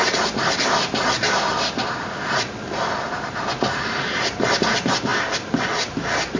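Paintbrush bristles dragging paint across a stretched canvas in short, repeated scratchy strokes.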